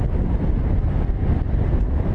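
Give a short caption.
Steady wind rush on the microphone of a camera riding on a moving cruiser motorcycle, with the motorcycle's engine running beneath it.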